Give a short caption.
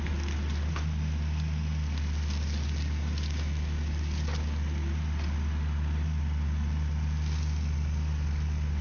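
Volvo EC35C mini excavator's diesel engine running steadily while driving a hydraulic RUT brush mower, with a thin steady whine over the low engine hum and scattered crackles of grass and brush being cut.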